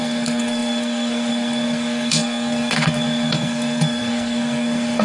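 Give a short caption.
A steady electrical hum throughout, with a few faint sharp clicks and taps of a small screwdriver and parts on a plastic RC car chassis.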